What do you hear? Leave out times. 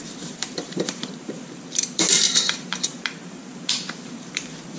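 Screwdriver working the screws that hold the motor-and-latch assembly in a Kwikset keyless deadbolt's metal chassis, with scattered small clicks and scrapes of metal and plastic.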